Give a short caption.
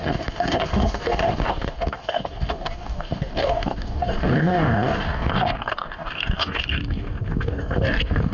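Water gurgling and sloshing, with many scattered clicks and knocks.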